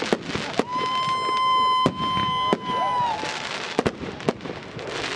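Fireworks display: several sharp bangs of shells bursting, and a steady high whistle from a whistling firework that holds for about two and a half seconds before bending down and dying away. Near the end comes a dense crackling hiss.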